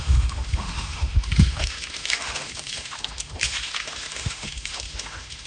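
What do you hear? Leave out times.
Outdoor ambience at a waterhole.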